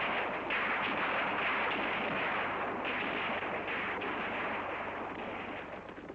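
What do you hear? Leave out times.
Heavy, continuous gunfire from a film battle scene, with many rifle and pistol shots overlapping into a constant din.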